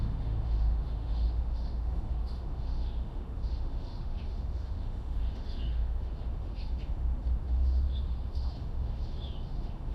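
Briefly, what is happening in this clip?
Outdoor ambience of many small birds chirping over a steady low rumble.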